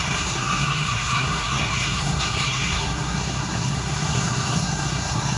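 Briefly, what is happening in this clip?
Small petrol engine of a portable rail track machine running steadily at a constant speed.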